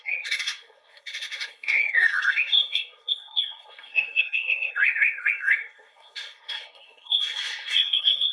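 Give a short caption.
White-rumped shama (murai batu) singing nonstop.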